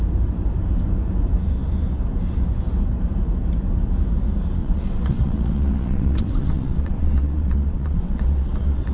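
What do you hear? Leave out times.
Road noise inside a moving car's cabin: a steady low rumble of tyres and engine, with many small ticks over it.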